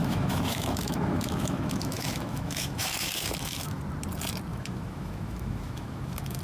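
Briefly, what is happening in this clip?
Irregular crunching, scraping and clicking from footsteps and from handling of a hand-held phone, over a steady low hum.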